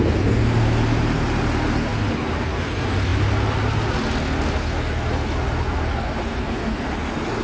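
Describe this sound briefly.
Alexander Dennis Enviro200 single-deck diesel bus pulling away and driving off.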